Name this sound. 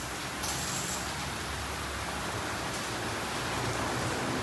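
car wash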